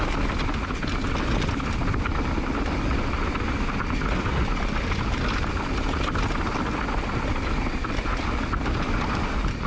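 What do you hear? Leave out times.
Downhill mountain bike riding fast down a dirt trail: wind rushing over the microphone, mixed with the noise of the tyres and bike over rough ground.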